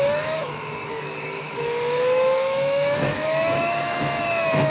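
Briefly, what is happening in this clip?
Volvo FMX truck heard from inside the cab on the move.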